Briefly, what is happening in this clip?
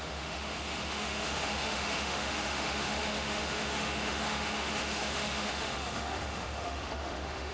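Heavy diesel engine of a rail boom crane running steadily with a deep, even throb.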